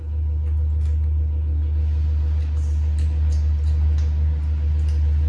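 A steady low hum, with faint scattered clicks and smacks of a macaque monkey chewing mango slices.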